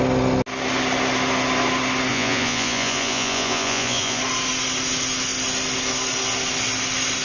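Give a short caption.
Horizontal slot-mortising machine running steadily with a constant hum, its rotating bit milling a slot into the edge of a clamped wooden door-frame piece.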